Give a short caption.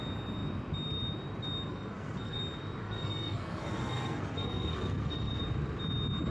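Outdoor background of steady road-traffic noise.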